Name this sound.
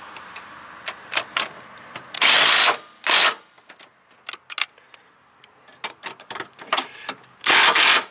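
hand tools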